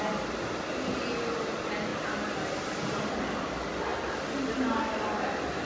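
Steady rushing noise with no clear strokes or tones, with faint voices in the background.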